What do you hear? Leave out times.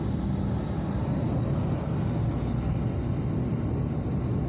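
Steady road noise inside a vehicle moving at highway speed: tyres on asphalt and engine drone, with a few faint clicks.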